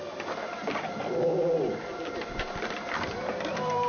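Skateboard wheels rolling on a concrete bowl with a few sharp board clacks, over distant voices.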